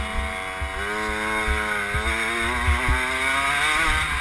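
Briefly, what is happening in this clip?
Off-road motorcycle engine revving up and falling back again and again while riding a dirt motocross track, with wind rumbling on the bike-mounted camera's microphone.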